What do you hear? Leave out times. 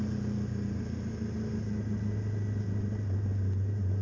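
Honda CB500 parallel-twin engine heard onboard.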